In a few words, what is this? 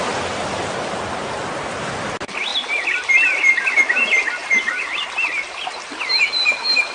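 birds and stream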